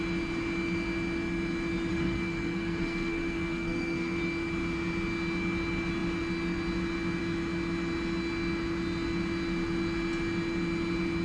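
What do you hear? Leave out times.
Small forge running with a steady, even hum at a fixed pitch while the axe head heats in it.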